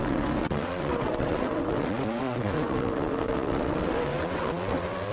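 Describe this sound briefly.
Dirt bike engine, a Honda CR250 two-stroke, running hard and revving up and down over and over as the bike is ridden through snow.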